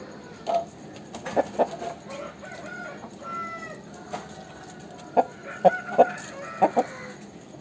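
Aseel rooster clucking: short sharp clucks, singly and in quick pairs, with a few brief higher calls about three and a half seconds in.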